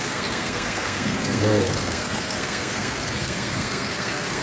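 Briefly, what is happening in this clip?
Heavy rain falling steadily on wet brick paving and the top of a street-food cart.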